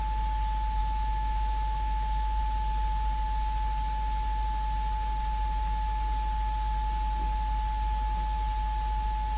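A single steady high-pitched tone, unchanging like a test tone, over a faint low hum and hiss.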